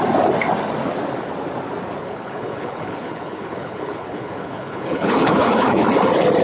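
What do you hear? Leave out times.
Steady rush of running water from a mountain stream.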